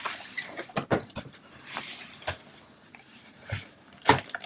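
Cardboard gift box being handled and its lid lifted off: rustling and scraping with several sharp knocks, the loudest about four seconds in.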